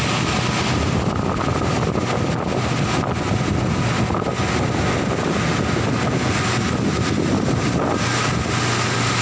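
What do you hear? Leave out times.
Heavy diesel machinery running steadily, with a low drone and a thin steady whine on top, while strong wind buffets the microphone.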